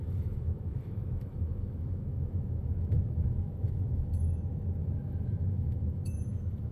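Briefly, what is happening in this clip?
Car cabin road noise while driving slowly: a steady low rumble of engine and tyres heard from inside the car, with a few faint clicks now and then.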